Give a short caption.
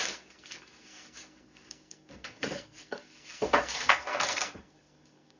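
Kitchen worktop clatter: scattered knocks of a knife on a wooden chopping board and of utensils, as kiwis are cut in half.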